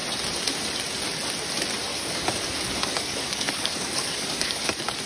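Hailstorm: a steady dense hiss of falling hail and rain, with many sharp separate clicks of hailstones striking parked cars and the ground.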